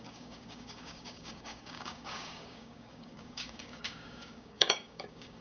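A metal spoon clinking and scraping against a ceramic bowl and plate as mustard sauce is spooned out, with a few light taps and one sharp clink just before five seconds in. A faint steady hum underneath.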